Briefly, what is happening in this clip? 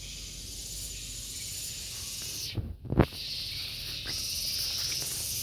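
Gareng pung cicadas calling in a steady, high-pitched buzzing drone.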